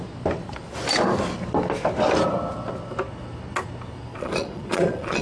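Scattered clicks, knocks and a couple of short rustles from hands handling the John Deere lawn tractor as it is readied to start; its engine is not running.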